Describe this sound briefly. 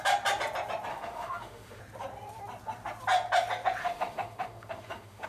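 A flock of desi (free-range village) chickens clucking in rapid runs of short calls as they are let out of their coop.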